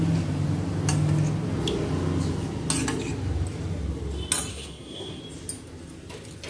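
A metal spoon clinking and scraping against a small steel bowl and a steel frying pan as cooking oil is poured into the pan: a few separate sharp clinks spread over several seconds.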